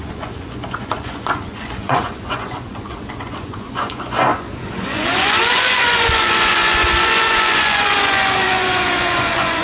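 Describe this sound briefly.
Four Dell PowerEdge R710 server fans starting up on a fan controller. After a few clicks.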